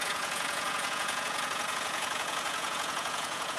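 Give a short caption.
Old Kubota single-cylinder diesel engine on a walk-behind hand tractor running steadily under load, pulling a leveling rig through flooded rice-paddy mud, with a knocking diesel beat.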